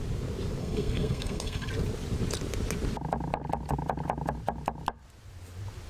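Cooking oil poured in a thin stream into a steel wok, then a knife chopping rapidly on a wooden board, about five even strokes a second for two seconds, mincing garlic.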